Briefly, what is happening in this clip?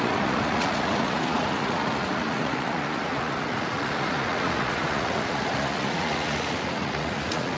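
Street traffic ambience.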